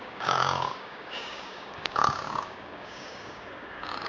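A child making short mock snoring sounds while pretending to sleep: two brief snores, about half a second and two seconds in, with a sharp click just before the second.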